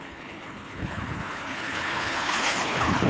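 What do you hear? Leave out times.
A car passes close by and drives off down the road.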